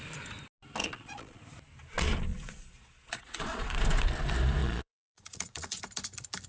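Keys clicking and rattling in an old hatchback car's locks, a loud thud about two seconds in, then the engine being started with the ignition key and running for about a second before cutting off suddenly. More short key clicks follow near the end.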